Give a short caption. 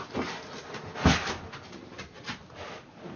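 Cardboard box and packaging handled while the contents are lifted out: irregular rustling and scraping.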